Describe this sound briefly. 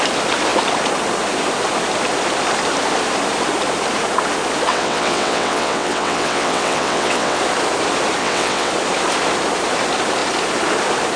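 Steady rushing of a large whitewater river rapid, the churning waves giving an even, unbroken wash of noise.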